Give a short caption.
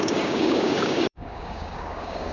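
Sea water washing and lapping against a seawall, with some wind on the microphone.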